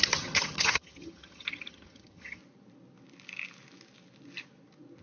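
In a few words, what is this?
slime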